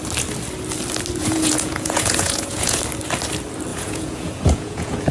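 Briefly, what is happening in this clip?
Foam bead slime being squeezed and squished in the hands, the beads giving a faint crackling. It opens with a sharp knock.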